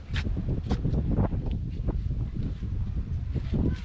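Wind buffeting the microphone as a steady low rumble, with a few sharp clicks or knocks in the first second and a half.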